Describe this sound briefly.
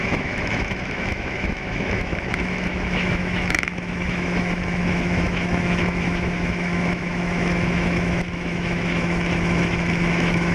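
Small vehicle engine running at a steady speed, with a handful of short sharp clicks or knocks.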